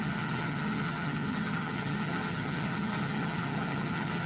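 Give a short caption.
Case IH Axial-Flow combine harvester running steadily while harvesting, its engine and threshing machinery making a loud, unbroken mechanical drone.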